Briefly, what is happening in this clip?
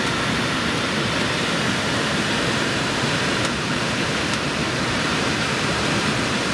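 Steady rushing of air over an engineless glider in flight, heard from inside the cockpit.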